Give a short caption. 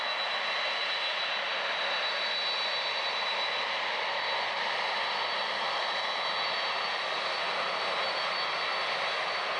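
Twin turbofan engines of a Boeing 767 airliner at taxi power as it rolls along the taxiway.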